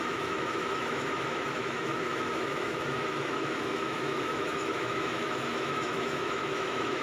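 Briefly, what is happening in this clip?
Steady, loud machinery running noise with a constant high hum, unbroken throughout.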